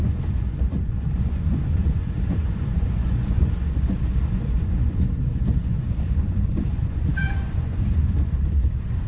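Heavy rain on a car's windshield and roof heard from inside the cabin, over the steady low rumble of the car driving on a waterlogged road. A vehicle horn toots once, briefly, about seven seconds in.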